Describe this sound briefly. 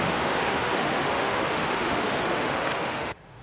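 Steady rush of river water churning white past bridge piers.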